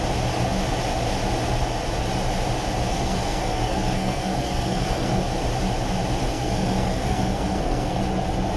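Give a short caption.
Air Tractor 802's turboprop engine and propeller heard from inside the cockpit: a steady, unchanging drone with a constant hiss over it.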